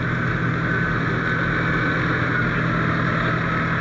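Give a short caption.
Diesel engine of a 1992 Saulsbury Simon/Duplex fire engine running, heard from inside its cab.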